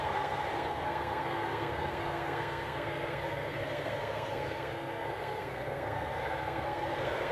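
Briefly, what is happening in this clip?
Claas Lexion 430 Montana combine harvester running while it harvests wheat: a steady drone of engine and threshing machinery carrying several steady tones.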